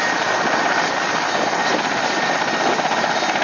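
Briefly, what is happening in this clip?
Mil Mi-171 helicopters' twin turboshaft engines and main and tail rotors running on the ground while taxiing: a loud, steady rush of rotor and turbine noise with a high steady whine.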